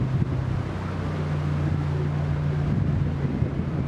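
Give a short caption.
Wind buffeting the microphone over the steady low hum of a jet airliner's engines on the airfield.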